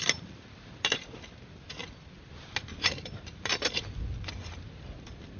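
Wood campfire crackling with irregular sharp pops, a quick cluster of them about three and a half seconds in, as a stick prods the glowing coals and makes the embers clink.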